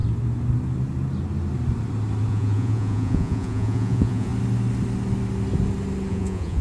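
Eighth-generation Honda Civic's four-cylinder engine running steadily at low speed as the car rolls slowly past close by, a low even hum.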